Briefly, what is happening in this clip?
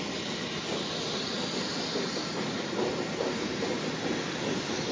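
Freight train cars rolling past: the steady rolling noise of steel wheels on the rails as tank cars, boxcars and gondolas go by.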